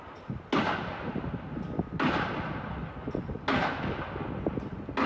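Heavy construction impacts from pile driving across the water: four blows evenly spaced about a second and a half apart, each with a short ringing tail.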